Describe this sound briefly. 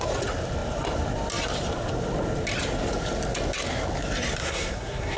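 Garlic sauce sizzling in a wok of fried chicken drumsticks, with a metal spatula scraping the pan again and again as sauce is scooped up and spooned over the chicken.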